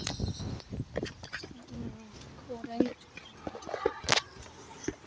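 Irregular knocks and rustles of a hand-held camera being carried while walking, with a faint distant voice about one and a half to two and a half seconds in.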